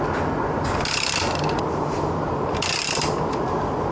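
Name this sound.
ratchet wrench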